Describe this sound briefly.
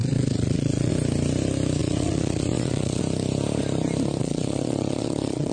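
Motorcycle engine running steadily at a fairly constant pitch under load, carrying panniers of oil palm fruit bunches up a long slope.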